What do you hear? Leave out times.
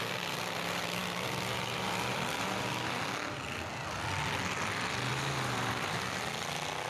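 Demolition-derby truck engines running hard, their revs rising and falling as the trucks drive and ram.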